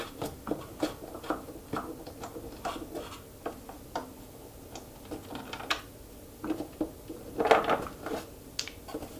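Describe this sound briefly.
Clear plastic blade cover of a Ryobi AP1301 thickness planer being unclipped and lifted off: a string of light plastic clicks and taps.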